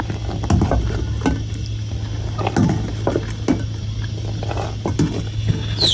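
Steel ladle stirring and scooping milk tea that has just come to the boil in a metal pot, clinking against the pot several times, over a steady low hum. A short high falling whistle sounds near the end.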